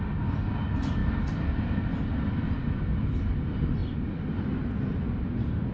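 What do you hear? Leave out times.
Train horn sounding several long held blasts over a steady low rumble of the train.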